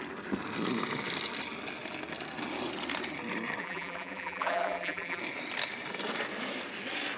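Hard plastic toy-train-set pieces clicking and clattering as the small plastic treasure chest is handled and set onto the toy loader. There are a few separate sharp clicks over a steady background hiss.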